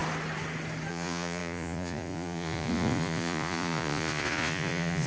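Jet ski engine running offshore, its steady note dipping and rising about halfway through, over a wash of surf.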